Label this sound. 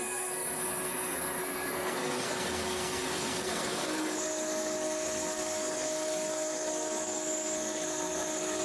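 CNC router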